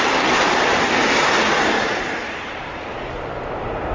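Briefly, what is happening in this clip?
Freight train wagons rolling past at speed, a steady rush of wheels on rails.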